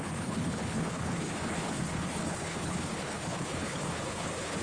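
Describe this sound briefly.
Kubota rice combine harvester running steadily under load while cutting and threshing rice, its diesel engine and threshing machinery giving a constant loud hum.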